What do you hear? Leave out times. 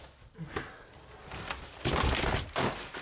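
Cardboard box and boxed products being handled and set down on a table.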